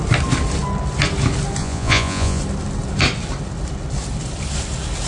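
Kitchen knife slicing a red chili on a wooden cutting board: four sharp taps of the blade striking the board, roughly one a second, the last the loudest.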